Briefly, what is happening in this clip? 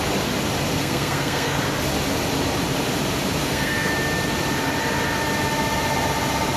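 MDK8511 five-axis CNC machining center's spindle and cutter machining wood: a loud, steady mechanical noise with a low hum underneath, and short whining tones coming and going now and then.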